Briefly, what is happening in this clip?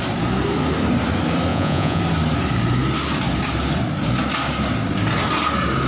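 Hino light truck's diesel engine running steadily under the weight of a load of utility poles as the truck crawls over a rocky dirt track, coming closer.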